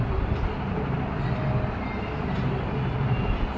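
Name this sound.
machine hum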